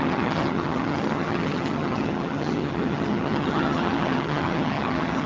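Steady street noise of city traffic, cars running past on a busy road.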